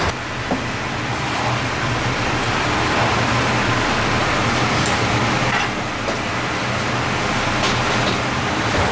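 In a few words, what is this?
background noise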